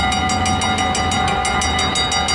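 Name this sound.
crossing bell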